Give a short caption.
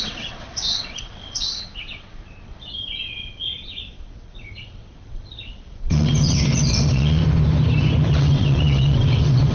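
Wild birds calling.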